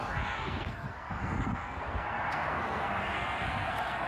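Traffic passing on a dual carriageway: a steady rush of tyre and engine noise, with wind buffeting the microphone.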